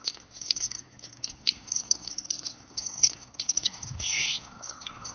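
Light, irregular metallic clicking and jingling of a metal chain necklace jostled by movement.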